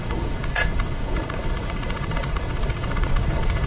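Pencil scratching on paper in short strokes, drawing hatch lines. A single sharp click comes about three-quarters of a second in.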